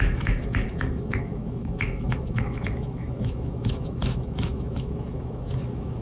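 Cat chewing crunchy food crumbs: a quick series of small crunching clicks, dense for the first couple of seconds, then slowing to scattered clicks.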